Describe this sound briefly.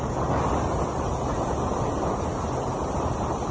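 Wind buffeting the microphone on a motorboat under way, over the low steady hum of the boat's engine.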